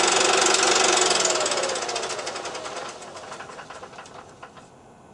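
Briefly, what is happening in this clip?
Simplex E-7 35mm projector head and RCA 1040 soundhead running with film threaded.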